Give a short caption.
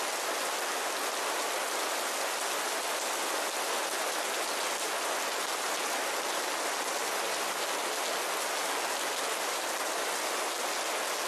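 Rain falling steadily: an even hiss of many drops that neither swells nor breaks.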